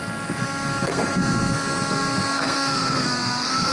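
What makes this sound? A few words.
ducted fan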